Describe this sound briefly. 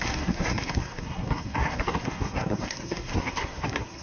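Mountain bike riding fast down a dry dirt trail: a steady low rumble of wind on the microphone and tyres on dirt and leaves, with frequent sharp clicks and rattles as the bike hits bumps.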